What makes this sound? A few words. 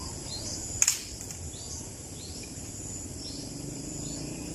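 rooster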